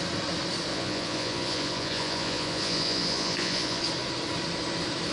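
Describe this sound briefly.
MOPA fiber laser marking machine running while it marks an aluminium phone back: a steady hum and high hiss from the machine, with a few faint clicks.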